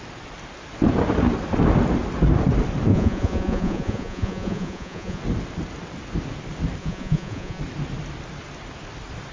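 Steady rain falling on leafy trees, with a roll of thunder breaking in about half a second in: a sudden loud crackling rumble that dies away over the next several seconds, leaving the rain hiss.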